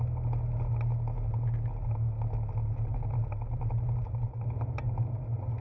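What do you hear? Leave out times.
Steady low rumble of wind and road vibration picked up by a handlebar-mounted GoPro Hero 4 on a moving bicycle, with a few faint ticks.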